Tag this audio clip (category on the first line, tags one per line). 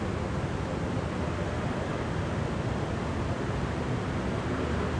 Soundscapes > Urban
nature
cassette
urban
hiss
atmosphere
vintage
lofi
ambience
saturated
noise
fieldrecording
outdoor
degraded
soundscape
park
tape
analog